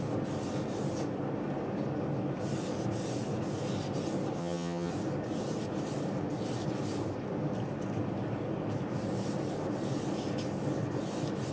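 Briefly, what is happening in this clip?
Wet sandpaper rubbed by hand along a polyurethane-finished guitar neck.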